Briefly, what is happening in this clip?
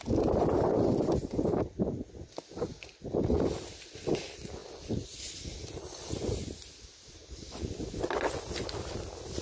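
Handling noise from slicing a block of ballistic gelatin with a knife.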